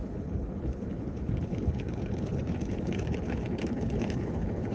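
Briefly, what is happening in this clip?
Automatic tunnel car wash heard from inside the car: cloth wash strips slapping and rubbing over the windshield and hood under spraying water, a steady rumbling wash noise.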